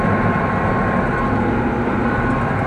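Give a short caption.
Massey Ferguson 6150 tractor engine running steadily while pulling a working Welger AP53 conventional baler, heard from inside the cab with a few steady whining tones.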